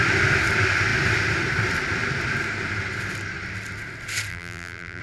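Snowmobile engine running under way, heard from the handlebars, gradually getting quieter. There is a single short knock a little before the end.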